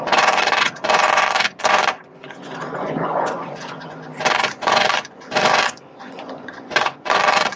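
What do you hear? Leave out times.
Hand chisel paring wood: a series of short scraping cuts, several in quick succession at times.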